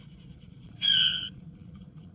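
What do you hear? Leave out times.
A seasoning shaker shaken over a bowl: soft, fine rattling of the spice sprinkling out, in two spells.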